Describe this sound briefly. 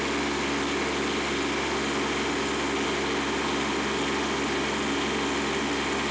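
Kubota B2301 compact tractor's three-cylinder diesel running loud and steady while the LA435 front loader's hydraulics lift a pallet of nearly 1,100 pounds. The sound starts and stops abruptly.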